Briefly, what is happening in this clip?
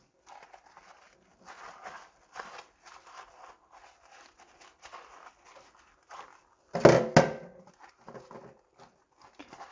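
A soapy mesh scourer rubbing stainless steel egg-poaching cups by hand.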